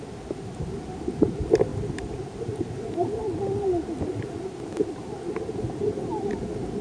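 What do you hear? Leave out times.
Muffled underwater sound from a camera in a waterproof housing hanging on a rope: a low, shifting rumble of water moving around the housing, with scattered sharp clicks and knocks.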